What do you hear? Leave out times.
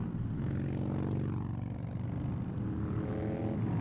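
A stream of motorcycles, mostly V-twin cruisers and touring bikes, riding past one after another in a parade. The engines rumble continuously and loudly, and the pitch drops several times as bikes pass close by.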